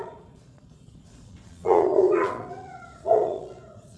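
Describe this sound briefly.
Dog barking repeatedly in a shelter kennel, about ten loud barks in uneven groups of one to three.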